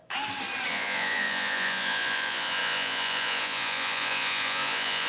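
Worx WX255L semi-auto cordless screwdriver driving a wood screw into pre-drilled plywood. Its small motor and gearbox start a moment in and run steadily with a high whine, the pitch sagging a little as the screw bites.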